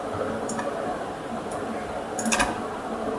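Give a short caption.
A few short, sharp computer mouse clicks over faint steady room noise.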